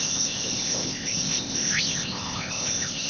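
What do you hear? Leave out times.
Small birds chirping and calling over a thin, steady high trill.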